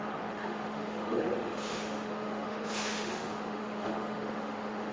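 R32 subway train standing in the station with its doors open, giving off a steady hum, with two short hisses of air about two and three seconds in.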